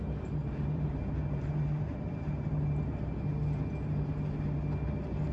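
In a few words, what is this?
machinery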